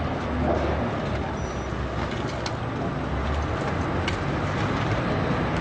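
Steady city street background: a constant low rumble of traffic under an even hiss, with a few faint clicks.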